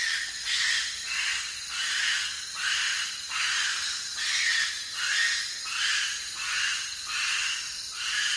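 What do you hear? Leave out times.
Insect chorus with a steady high trill.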